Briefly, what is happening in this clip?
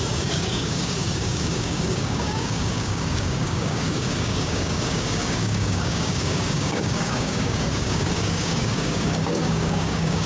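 Chicken frying in hot fat: steady sizzling hiss.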